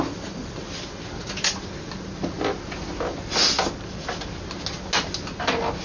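Sparse quiet clicks and knocks, with a short rustle about three seconds in, as a player sits down on a wooden chair with an acoustic guitar in a small room.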